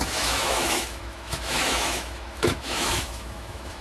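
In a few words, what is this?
scraping tool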